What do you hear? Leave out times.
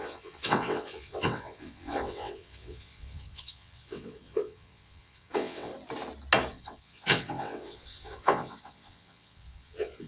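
A metal slotted spoon scraping and clicking irregularly against a non-stick frying pan as fried pieces are turned and lifted out, over a faint sizzle of shallow oil.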